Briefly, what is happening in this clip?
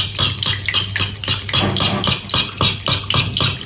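Wire hand whisk beating strained yogurt into warm thickened milk in a non-stick kadai.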